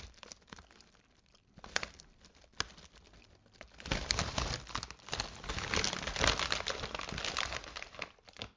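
Plastic crisp bag of Lorenz Crunchips crinkling as it is handled and turned over in the hands. There are short rustles about one and a half and two and a half seconds in, then a longer, louder stretch of crinkling from about three and a half seconds in until near the end.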